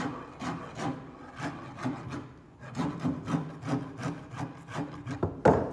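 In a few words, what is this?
file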